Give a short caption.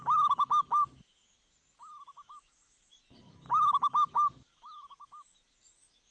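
Zebra dove (perkutut) cooing.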